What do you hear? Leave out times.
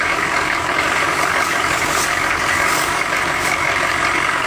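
Cold start of a 1993 Chevrolet pickup's diesel V8 after sitting since last fall, on one charged battery: it catches right away and runs with a steady diesel clatter.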